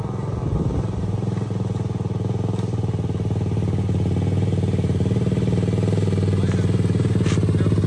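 2013 Yamaha YFZ450 ATV's single-cylinder four-stroke engine running at a steady, moderate throttle as the quad rides up the street toward the listener, growing steadily louder as it closes in.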